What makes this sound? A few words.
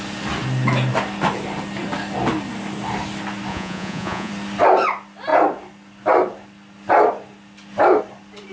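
dog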